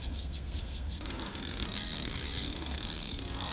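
Spinning reel being cranked, a steady high-pitched whir with fine rapid ticking that starts about half a second in, as a spinner lure is retrieved.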